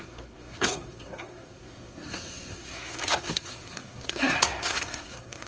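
Scattered light clicks and taps from hands handling a thin cedar strip and brads on a workbench, a little louder about a second in and again around three and four and a half seconds in.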